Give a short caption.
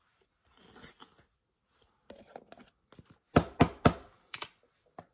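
Close handling noises from hands working with skincare items near the microphone.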